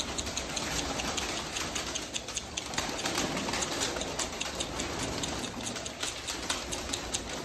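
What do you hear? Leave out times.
Flock of pigeons on a concrete floor, first with light ticking of pecking.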